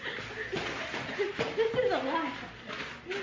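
Laughing and half-spoken voice over the scraping and crunching of a wooden spoon stirring cornflakes coated in melted marshmallow in a plastic mixing bowl.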